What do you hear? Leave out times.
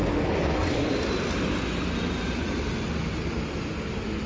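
Double-deck London buses (Alexander Dennis Enviro400 MMC) at a kerbside stop, their engines running over road rumble.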